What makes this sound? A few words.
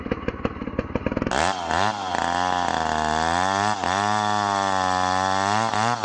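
chainsaw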